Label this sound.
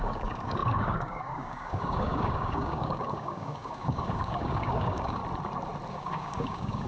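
underwater water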